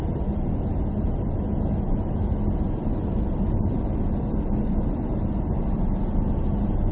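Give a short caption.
Car driving, heard from inside the cabin: a steady low rumble of road and engine noise, even in level, with no gear changes or revving.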